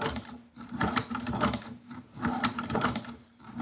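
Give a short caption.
Hand-cranked leather shoe patcher sewing machine stitching through two layers of thick veg-tan leather.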